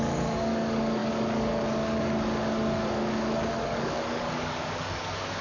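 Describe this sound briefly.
Turbocharged 6.0-litre LS V8 with a BorgWarner S480 turbo and a 4.0-inch downpipe running hard on an engine dyno.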